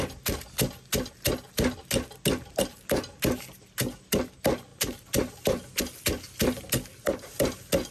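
Wooden pestle pounding dried and fresh chillies with sugar in a mortar, making steady, even knocks about three a second as the seasoning for papaya salad is crushed. The pounding stops about a second before the end.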